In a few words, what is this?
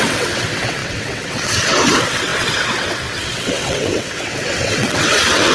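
ocean waves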